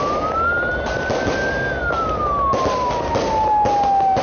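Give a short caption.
Fireworks bursting and crackling close overhead.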